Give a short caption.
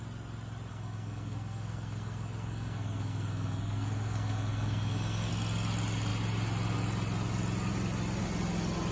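Wood-Mizer LT30 hydraulic band sawmill's engine running with a steady drone as the saw head travels down a red oak cant, its band blade making a shallow clean-up cut.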